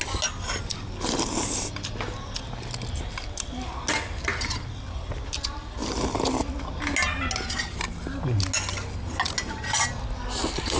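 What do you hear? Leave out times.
Noodle soup being eaten with chopsticks: noodles slurped in short noisy stretches, with frequent sharp clinks of chopsticks against small stainless-steel bowls.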